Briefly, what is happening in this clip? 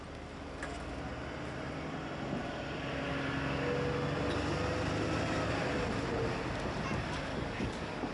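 A passenger train passing over a level crossing.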